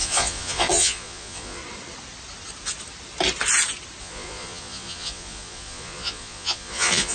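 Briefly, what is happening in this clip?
Paper petals and tools being handled on a work table.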